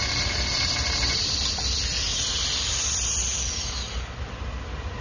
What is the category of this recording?
Sound effects > Other mechanisms, engines, machines